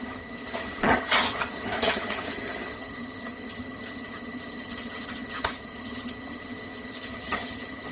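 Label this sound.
clicks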